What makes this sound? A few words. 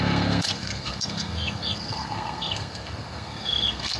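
knife handling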